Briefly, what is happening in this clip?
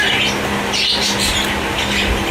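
Close-up eating sounds: chewing and lip smacks while eating cake, heard as irregular short wet clicks, over a steady low hum.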